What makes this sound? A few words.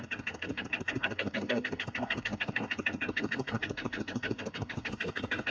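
tractor engine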